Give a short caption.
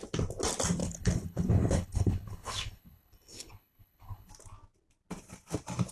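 Hands peeling plastic packing tape off a cardboard printer box and working the lid loose: irregular crackling and scraping in two spells.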